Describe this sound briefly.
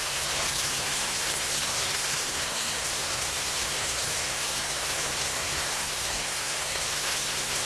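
Steady rain falling: an even, unbroken hiss with a few sharper drop hits here and there.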